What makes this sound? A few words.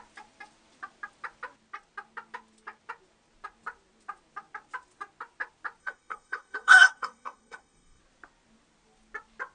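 chicken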